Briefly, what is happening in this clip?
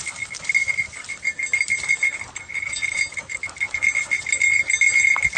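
Basset hound whining.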